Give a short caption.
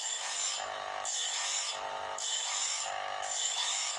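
Electric grinder motor running, its abrasive disc grinding the teeth of a band saw blade one by one.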